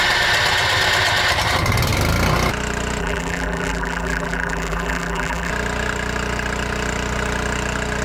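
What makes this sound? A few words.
truck engine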